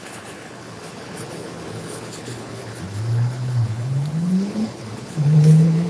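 Soft scratching strokes of a glaze brush on a bisque-fired ceramic mug. From about halfway through, a louder low droning tone comes in, rising in pitch, breaking off, then holding steady near the end.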